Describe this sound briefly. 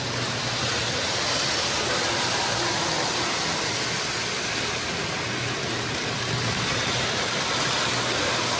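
Post-war O-gauge toy trains running on a three-rail layout: a steady rumble and rattle of wheels and motors on the track, with a low steady hum underneath.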